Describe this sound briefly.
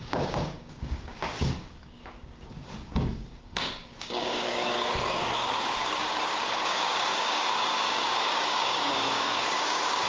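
A few knocks and handling noises.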